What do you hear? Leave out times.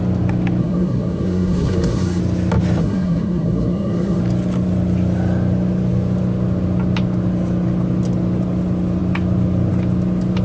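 A small generator engine running with a steady hum. Occasional sharp clicks and knocks from handling.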